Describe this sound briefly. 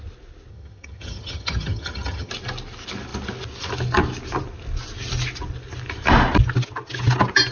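Screwdriver turning rusty wood screws out of an old steel hinge on a wooden board: faint, irregular scraping and creaking with scattered sharper clicks.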